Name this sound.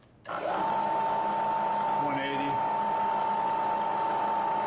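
milling machine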